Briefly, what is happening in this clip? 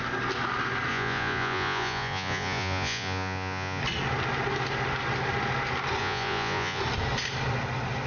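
Home-built automated brass annealer running. Small motors drive the case feed, advance and spin, over the steady hiss of propane torches. Metallic clicks and clunks come as brass cases are fed and moved on.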